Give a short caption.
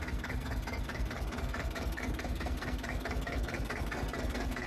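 The diesel engine of a Dl8 narrow-gauge field-railway locomotive runs steadily under way, heard from aboard as a rapid, even chugging.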